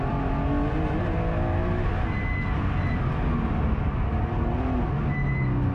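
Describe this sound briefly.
Race car engine heard from inside the cockpit on an autocross run, its pitch climbing and dropping again and again as the driver accelerates and lifts through the turns. A few short tire squeals cut in along the way.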